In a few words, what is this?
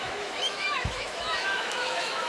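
basketball game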